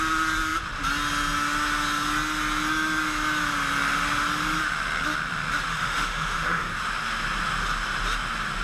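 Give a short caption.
Sport quad's engine running under way as it is ridden.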